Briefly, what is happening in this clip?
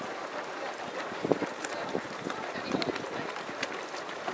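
Footsteps of a large field of runners on a wet tarmac road, a dense irregular patter of footfalls, with voices of runners and spectators in the background.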